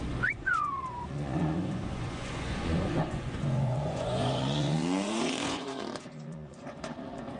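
BMW M3's engine revving hard as the car pulls away, its pitch climbing steeply for about two seconds before dropping off sharply around five and a half seconds in. A short high squeal comes about half a second in.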